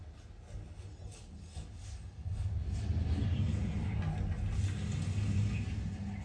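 Dolby Atmos demo film soundtrack played through a Devialet Dione 5.1.2 soundbar: a deep low rumble from its built-in subwoofers swells about two seconds in, stays loud, and fades near the end.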